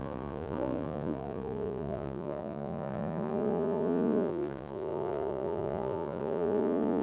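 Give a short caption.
Ferrari supercar engine at full throttle on a track lap.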